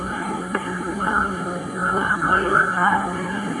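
Gymnasium crowd noise during live basketball play, with short high squeaks from basketball shoes on the court, heard on an old AM radio broadcast tape with a steady low hum.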